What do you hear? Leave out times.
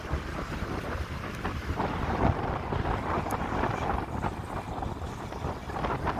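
Steady wind rush on the microphone mixed with engine and tyre noise from riding a vehicle along a paved road, with a faint steady whine underneath.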